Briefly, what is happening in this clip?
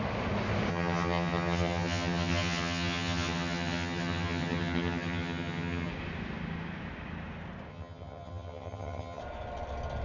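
Class 67 diesel locomotives' two-stroke V12 engines running with a steady low drone.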